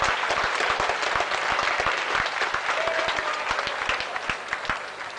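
Crowd applauding, with many individual hand claps standing out; it dies away near the end.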